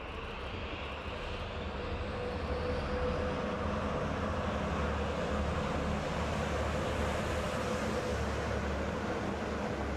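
JR DD51 twin-engine diesel-hydraulic locomotive passing close by under power, hauling an unpowered EF66 electric locomotive. The engines grow louder over the first three seconds as it approaches, then run loud and steady with a steady hum as it goes past.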